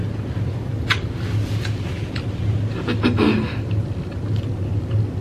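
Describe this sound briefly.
Close-miked chewing of a Hot Cheetos taco bowl: scattered crunches and mouth clicks.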